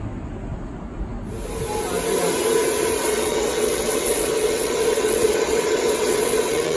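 Handheld electric hair dryer running steadily: a rush of blown air with a steady motor hum. It comes in about a second in, after a quieter stretch.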